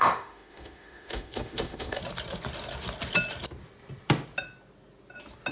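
Wire balloon whisk beating a thick egg and brown sugar mixture in a glass mixing bowl: a rapid clattering run of strokes for about two and a half seconds, with single sharp clinks of the whisk against the glass before and after it.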